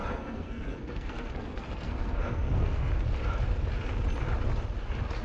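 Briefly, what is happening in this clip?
Mountain bike riding a dirt singletrack trail: tyres rumbling over the dirt and wind buffeting the camera's microphone.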